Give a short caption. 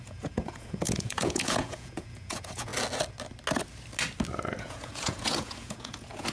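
Cardboard box being pried open by hand against its packing tape: scattered sharp knocks, scrapes and crinkles of cardboard and tape.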